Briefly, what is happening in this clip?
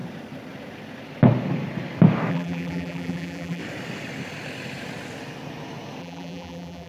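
Aerial firework shells bursting at a distance: six sharp bangs at irregular intervals, two of them in quick pairs, each trailing off in an echo.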